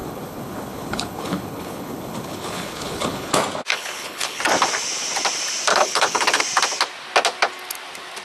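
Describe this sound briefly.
Irregular sharp clicks and knocks, with a few louder knocks, from hand carpentry work on the timber rafter feet: tools and timber being handled and set against the wood on scaffold boards.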